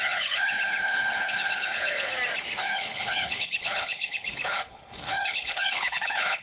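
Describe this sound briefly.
Many birds calling and chirping over one another.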